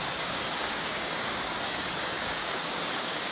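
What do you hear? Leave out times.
A 16-foot two-tier waterfall pouring into a pool in a narrow basalt slot: a loud, steady rush of falling water.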